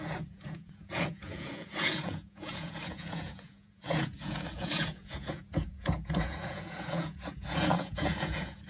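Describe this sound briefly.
Uneven rasping and rubbing strokes of hand work on a small metal part.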